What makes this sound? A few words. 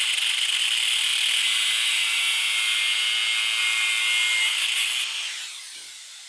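angle grinder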